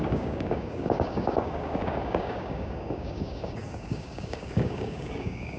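Fireworks and firecrackers popping around the neighbourhood in scattered sharp bangs, with a quick run of three or four loud pops about a second in and another near the end. A thin high whistle starts just before the end.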